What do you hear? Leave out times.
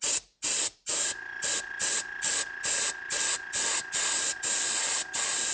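Airbrush spraying paint.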